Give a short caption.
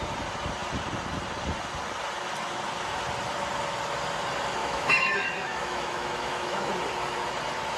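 Hydraulic press machinery running with a steady hum and whine.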